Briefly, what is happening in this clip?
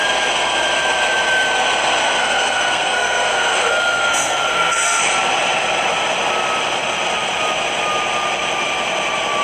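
Model diesel locomotive sound from a DCC sound decoder, played through a small passive-radiator speaker: a GE Dash 9 prime mover running with a steady engine drone and turbocharger whine.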